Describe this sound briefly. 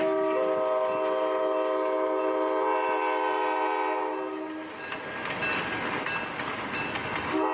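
After a steady rumble.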